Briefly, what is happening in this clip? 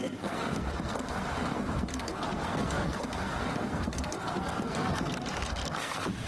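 Personal watercraft (jet ski) engines idling and revving as the craft drive onto and off a floating dock, with water splashing.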